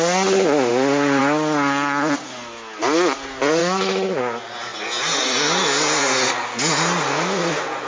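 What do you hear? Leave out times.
2023 KTM 250 SX single-cylinder two-stroke engine revving hard on a dirt bike being ridden. Its pitch climbs and falls again and again as it winds out through the gears, with brief drops whenever the throttle is chopped.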